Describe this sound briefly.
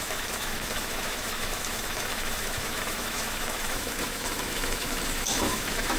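Beef slices and beaten egg sizzling and bubbling in stock in a frying pan over low heat.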